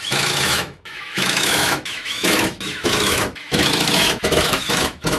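Ryobi cordless drill-driver running in short bursts, about seven in a row, driving screws to fasten a plywood sheet to the wall.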